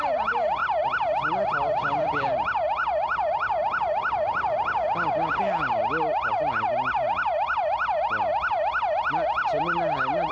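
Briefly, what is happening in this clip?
Emergency-vehicle siren sounding continuously in a fast yelp.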